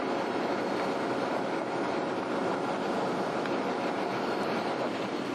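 Steady rumble and hiss of a car driving slowly, heard from inside the cabin.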